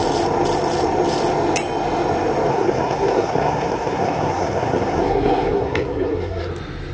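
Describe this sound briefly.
Electric scooter hub motor spinning its wheel in the air: a steady motor whine with a rubbing scrape and a few clicks.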